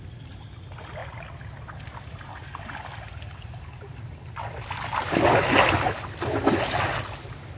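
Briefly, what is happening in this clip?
Pool water splashing and sloshing as monkeys swim.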